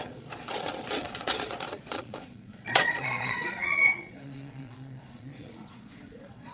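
A mini hi-fi's three-disc CD changer mechanism clicking and whirring as it changes discs. About two and a half seconds in comes one brief, louder sound with a rising tone.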